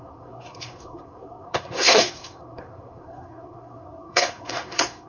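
Swingline guillotine paper trimmer's blade shearing through a sheet of aluminium foil: a single crisp swish about two seconds in, followed near the end by a few foil rustles and a sharp click.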